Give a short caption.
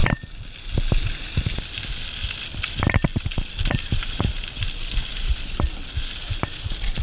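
Mountain bike riding down a dirt trail: steady tyre noise with frequent irregular knocks and rattles from the bike jolting over bumps.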